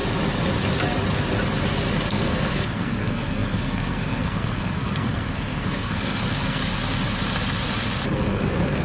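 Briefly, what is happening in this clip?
Kimchi and rice sizzling as they fry in a cast-iron skillet, with a steady sizzle that changes in strength at several cuts and a couple of brief clicks from the utensils.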